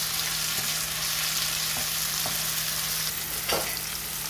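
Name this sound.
frying vegetables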